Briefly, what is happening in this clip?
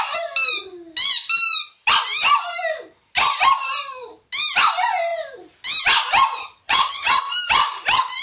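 A Lhasa Apso howls along with a rubber squeaky toy being squeezed.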